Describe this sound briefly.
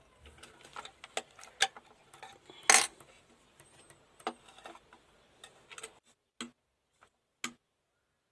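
Small metallic clicks, taps and scrapes as the rusty die-cast metal body of a toy model car is handled and taken apart, irregular, with a few louder knocks.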